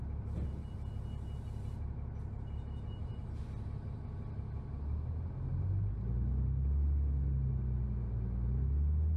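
Cummins ISC inline-six diesel engine of a 2001 New Flyer D30LF transit bus, heard from inside the passenger cabin: idling, with a short hiss of released air about half a second in. About five seconds in, the engine grows louder and rises in pitch as the bus pulls away from a stop.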